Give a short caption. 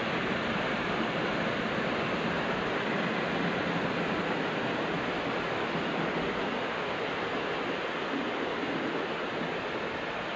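Mountain stream rushing and splashing over granite cascades into rock pools, a steady, loud wash of water.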